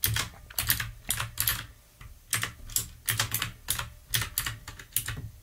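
Typing on a computer keyboard: two runs of irregular keystrokes with a brief pause between them.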